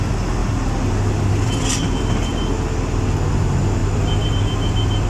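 Liebherr 906 excavator's diesel engine running with a steady low hum. A sharp clank comes a little over one and a half seconds in, and there are two brief thin high tones.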